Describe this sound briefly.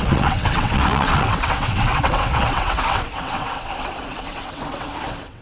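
Mountain bike rolling along a rough dirt trail: tyre noise and rattling, with wind on the microphone.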